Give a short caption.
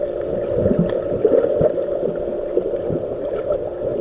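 Muffled underwater ambience picked up through an action camera's waterproof housing: a steady low hum with a few faint constant tones, broken by scattered irregular knocks and gurgles.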